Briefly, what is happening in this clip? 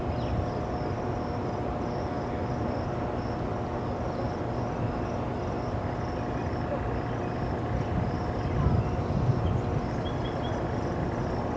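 Crickets trilling in a steady, fast-pulsing chorus over a low steady rumble and a faint hum, with a few faint bird chirps scattered through.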